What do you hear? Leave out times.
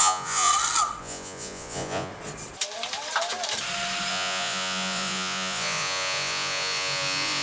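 A cloth rubs over a steel axe head.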